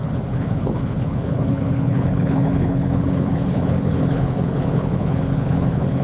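A ferry under way: a steady, low engine hum over an even rush of wind and water.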